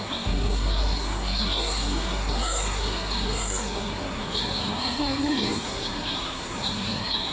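Forest birds calling and singing, short high notes repeated in quick groups with thin falling whistles above them, over a steady low rumble.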